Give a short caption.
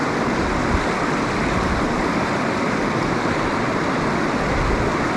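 Fast-flowing river water rushing in a steady, unbroken stream of noise, from the fast run at the head of a salmon pool.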